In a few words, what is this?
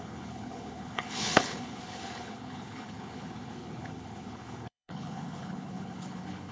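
hum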